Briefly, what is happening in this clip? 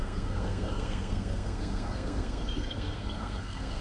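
Outdoor ambience.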